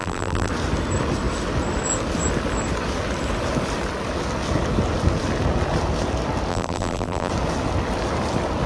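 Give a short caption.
Wind rumbling on the microphone of a moving road bike, with road traffic going by.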